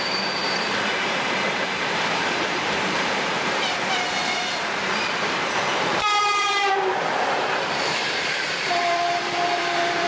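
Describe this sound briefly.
Passenger train hauled by an EP20 electric locomotive passing by: steady loud wheel-and-rail noise.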